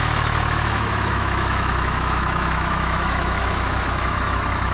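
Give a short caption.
Swaraj tractor's diesel engine running steadily at low revs.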